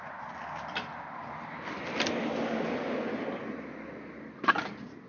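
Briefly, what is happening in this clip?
Split firewood knocking against wood as pieces are stacked onto a woodpile: a run of sharp, irregular knocks.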